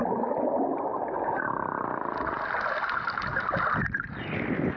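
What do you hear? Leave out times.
Water sloshing and rushing around a camera held just under the sea surface by a swimming snorkeler.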